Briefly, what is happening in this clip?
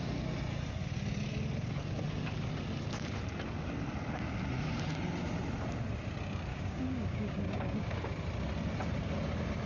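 Backhoe loader's diesel engine working hard alongside a tractor engine as the loader pushes a stuck tractor and trolley.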